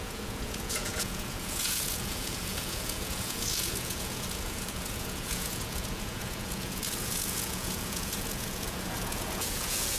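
Chicken skewers sizzling as they cook: a steady hiss with scattered crackles and pops.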